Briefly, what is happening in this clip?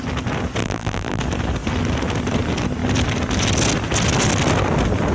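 Vintage car engine running with heavy wind buffeting on the microphone. A faint steady engine note shows through the rush for much of the stretch.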